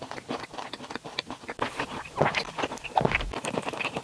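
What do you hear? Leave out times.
Close-miked eating and food-handling sounds.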